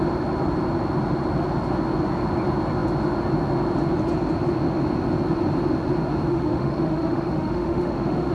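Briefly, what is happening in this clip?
Airliner cabin noise: the steady roar of jet engines and rushing air heard from inside the cabin.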